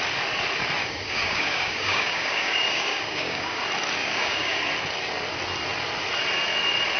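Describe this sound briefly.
Electric polishing motor running steadily, its buffing wheel rubbing against an aluminium motorbike hub brake plate that is held against it.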